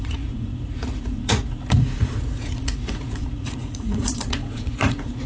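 Trading cards and foil card packs handled on a tabletop, giving a few sharp clicks and light taps over a quiet, low, steady hum.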